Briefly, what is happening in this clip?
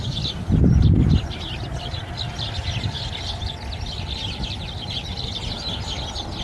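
Small birds chirping continuously over outdoor background noise.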